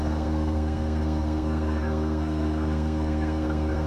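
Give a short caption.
Light aircraft's piston engine and propeller running steadily in flight, a constant, unchanging drone.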